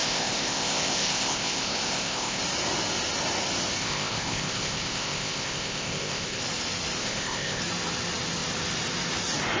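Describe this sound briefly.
Trumpf laser cutting machine at work cutting sheet metal.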